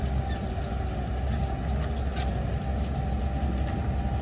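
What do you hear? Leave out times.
Bulldozer's diesel engine running steadily at a constant pitch, with a few faint sharp clicks over it.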